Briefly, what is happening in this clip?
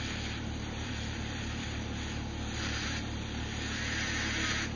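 Podiatry electric nail drill with a rotary burr running steadily on a fungal big toenail.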